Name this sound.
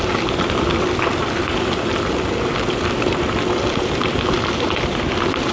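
bike tyres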